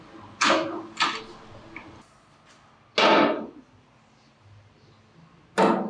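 Parts clunking against a Vespa scooter's painted steel bodywork during reassembly: four sharp knocks, each dying away within about half a second, the first two close together and the others about two and a half seconds apart.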